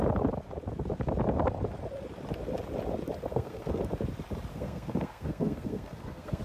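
Wind buffeting the camera's microphone: a loud, uneven, gusting rumble.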